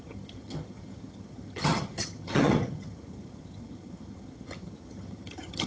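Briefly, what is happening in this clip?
Plastic water bottle being handled and drunk from.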